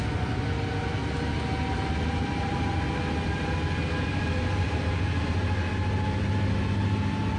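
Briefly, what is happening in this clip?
VDL Citea CLF 120 city bus's engine pulling hard under kickdown, heard from inside the passenger saloon: a deep drone that swells and eases a few times as the gearbox shifts.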